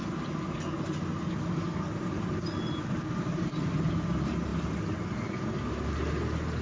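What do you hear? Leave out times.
Steady sizzle of janthikalu (murukulu) dough frying in hot oil in a large iron kadai, with street traffic underneath.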